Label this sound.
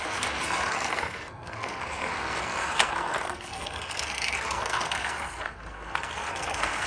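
RC car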